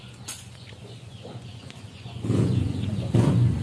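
Handling noise from the phone as it is picked up and moved: a light click about half a second in, then a louder, low rubbing rumble against the microphone from a little past halfway on.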